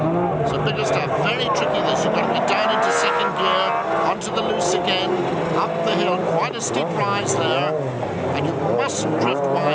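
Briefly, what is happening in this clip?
Rallycross supercar engine heard from inside the cockpit, working hard, its pitch rising and falling over and over through gear changes and lifts, with frequent sharp cracks and clicks on top.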